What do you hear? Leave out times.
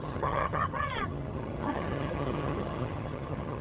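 Ocean surf washing up a beach, with wind buffeting the microphone.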